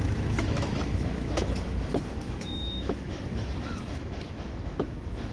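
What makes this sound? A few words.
cleaver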